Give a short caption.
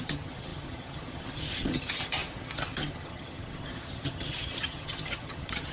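Tarot cards being slid off the tops of two decks and set down by hand, giving irregular soft card clicks and brief sliding scrapes.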